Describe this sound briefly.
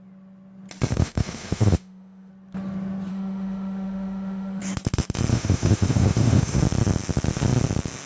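MIG welder arc crackling and hissing in bursts as a steel tubing joint is welded.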